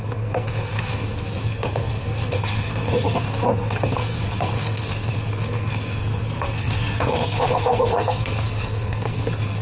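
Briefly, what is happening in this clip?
Steel spoon scraping and clinking against the steel pot of an electric multi-cooker while thick upma is stirred.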